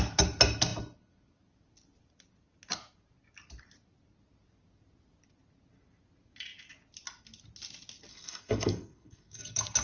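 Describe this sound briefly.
Eggs being beaten in a glass mixing bowl.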